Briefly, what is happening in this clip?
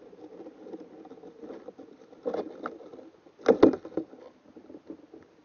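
A praying mantis and the Japanese grass lizard it is gripping and chewing, recorded close up on a leaf: crackling, rustling and scraping in three bouts, each with one sharp knock, separated by quieter pauses.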